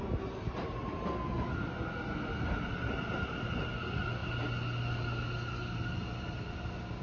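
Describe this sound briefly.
New York City Subway C train arriving and stopping at a platform.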